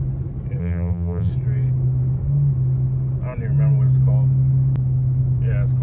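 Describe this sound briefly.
A car driving in traffic, heard from inside the cabin.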